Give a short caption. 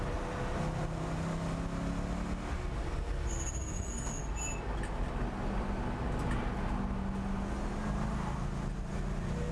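Race car engine heard loud from inside the roll-caged cockpit at racing speed. Its pitch rises and falls again and again as the car accelerates out of corners and slows into them, over a constant low rumble of road and wind noise.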